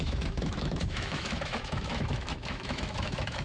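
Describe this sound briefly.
Steady rushing noise of wind and water around a small fishing boat out on the open ocean, with many irregular knocks and clatters mixed in.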